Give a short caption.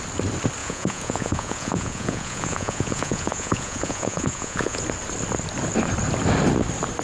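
Light rain, scattered drops ticking irregularly, over a steady high-pitched trill.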